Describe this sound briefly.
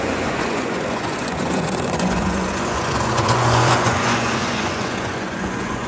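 Lionel O-gauge model train running on three-rail track.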